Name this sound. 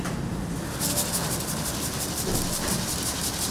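hiss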